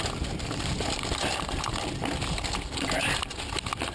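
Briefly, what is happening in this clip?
Mountain bike descending a rough dirt trail at speed: steady wind rush on the microphone and tyre noise, with the bike clattering and knocking over bumps and roots.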